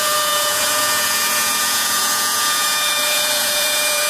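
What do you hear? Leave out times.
CNC router spindle cutting into a wooden door panel: a loud steady high whine over the hiss of the bit chipping wood.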